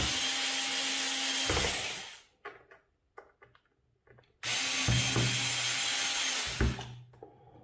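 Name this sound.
electric screwdriver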